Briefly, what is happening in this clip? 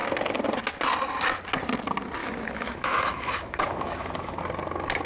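Skateboard wheels rolling on stone paving, with several sharp clacks of the board being popped and landed in flatground tricks.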